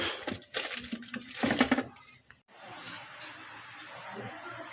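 Plastic rustling and clattering as a bottle and a packet are handled in a refrigerator door shelf, cut off abruptly about two and a half seconds in. Then comes a steady hiss.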